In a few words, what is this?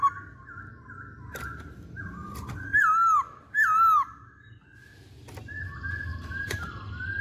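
laughingthrush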